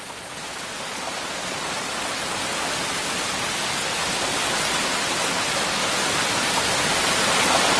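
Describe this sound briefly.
Steady rushing hiss like heavy rain, fading in and growing louder throughout.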